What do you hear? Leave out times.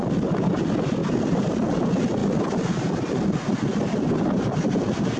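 Steady wind buffeting the camera's built-in microphone: a loud, even rushing noise with no distinct tones.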